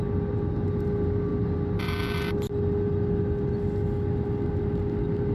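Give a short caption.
Airliner cabin noise in flight: the jet engines' steady rushing drone with a whine on top.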